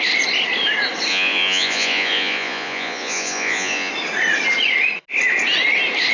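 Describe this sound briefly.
Several songbirds chirping and singing at once, many short rising and falling calls over a faint steady hiss.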